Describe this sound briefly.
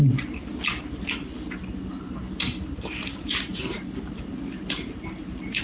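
Close mouth sounds of someone chewing and biting roasted duck: irregular smacks and clicks.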